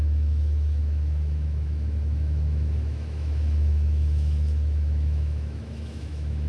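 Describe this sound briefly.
Steady deep rumble of a small boat's engine running, pulsing slightly.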